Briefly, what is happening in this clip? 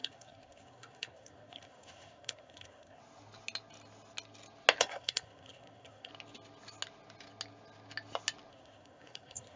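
Scattered light ticks and scrapes as a wheel marking gauge scores shoulder lines into quarter-sawn oak, over a faint hum.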